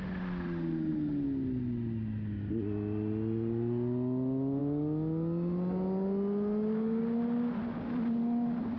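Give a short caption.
Car engine pulling a vehicle along the road.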